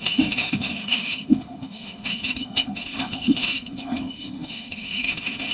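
A lump of dry compacted sand crumbled and scraped apart between fingers: a gritty, rasping hiss in long stretches, broken by a few soft knocks.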